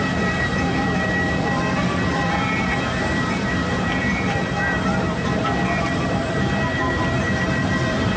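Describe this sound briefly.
Steady machine drone with a constant high-pitched whine over a low hum, typical of engines or ground power equipment running on an airport apron.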